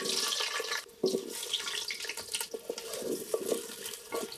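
Raw potato pieces frying in hot mustard oil: a steady sizzle full of small crackles, with a brief lull about a second in.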